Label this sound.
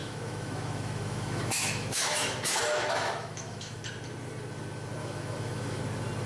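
power hammer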